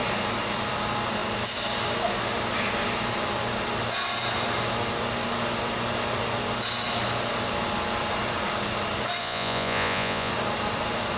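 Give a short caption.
Steady hum of sheet-metal workshop machinery.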